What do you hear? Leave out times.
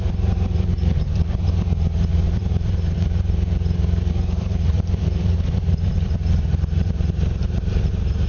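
Classic Volkswagen Beetle's air-cooled flat-four engine running as the car drives a dirt forest track, heard from inside the cabin: a steady, loud low drone whose pitch drifts slowly up and down with engine speed.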